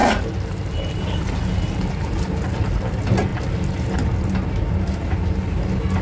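Fried chicken pieces landing in a pan of thick green gravy with a wet plop just after the start, then a silicone spatula stirring them through the simmering gravy with soft scattered wet squelches and scrapes over a steady low hum.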